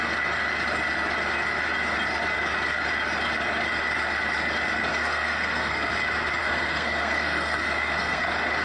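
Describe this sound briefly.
An engine-driven farm machine running steadily, a constant mechanical drone that does not change.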